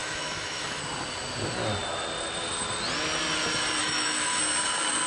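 Small electric indoor RC model aeroplane's motor and propeller whining, stepping up in pitch about two and a half seconds in as the throttle opens, then swelling to its loudest as the model passes close near the end.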